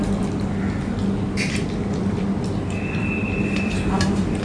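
Fingers mixing rice and curry on a stainless steel plate: soft squishing with scattered light clicks and scrapes against the metal, over a steady low hum. A thin high tone sounds for about a second a little past the middle.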